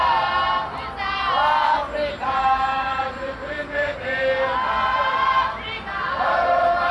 Avenues, Harare, Zimbabwe - Sabbath service
Saturday midday, crossing an open field on Herbert Chitepo, I’m attracted by the sounds of gospel; coming closer, I’m finding a large congregation, all dressed in white, seated on the ground, the Sabbath service of the African Apostolic Church as I learn…